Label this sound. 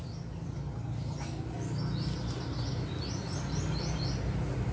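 bird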